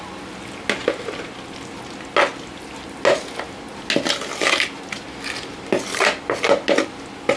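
A wooden spatula scraping and knocking against a plastic bowl as vegetable and mushroom filling is pushed out into a pie tin: irregular scrapes and taps, the sharpest about two and three seconds in.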